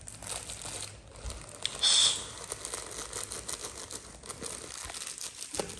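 Thin plastic bag crinkling and rustling in the hands as it is opened and emptied into a bowl, with one louder, sharper crackle a little over one and a half seconds in.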